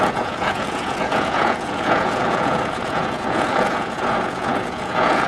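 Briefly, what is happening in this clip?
Gas brazing torch burning with a steady hiss as brass filler is melted onto a steam engine piston to build it up oversize.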